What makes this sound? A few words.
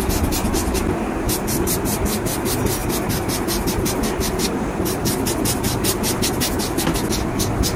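razor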